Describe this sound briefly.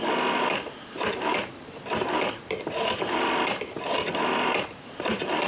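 The rotary dial of an ITT 500 desk telephone is pulled round and let spin back again and again while a number is dialed, each return rattling out a run of quick pulse clicks.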